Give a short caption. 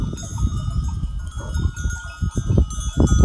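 Wind rumbling on the microphone over a flock of sheep. A few high calls that rise in pitch come through.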